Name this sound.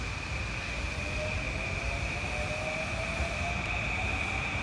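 electric train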